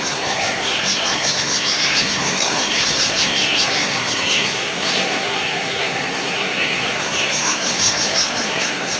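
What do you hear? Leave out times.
Birds calling: fast trains of high, repeated chirps in two long stretches.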